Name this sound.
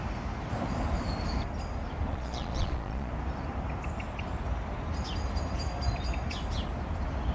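songbird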